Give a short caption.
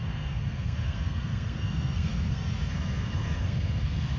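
Loud deep rumble of a jet airliner's engines, starting suddenly after a moment of silence.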